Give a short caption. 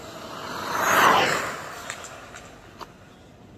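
Traxxas Rustler electric RC truck with a Poseidon 2200kv brushless motor speeding past.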